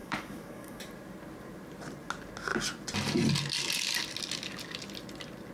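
Metal spoon clicking and scraping against a paper ice cream cup and being set down on it, then ice cubes rattling in a glass jar of iced tea as it is lifted and drunk from. Sharp small clicks throughout, the sound cutting off suddenly near the end.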